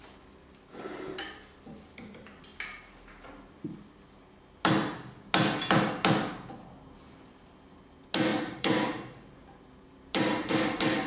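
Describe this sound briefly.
Hand-cutting a steel rasp: a hammer strikes a small pointed punch held against the rasp blank on an anvil, raising one tooth with each blow.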